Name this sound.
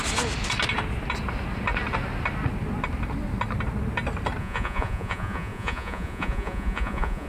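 child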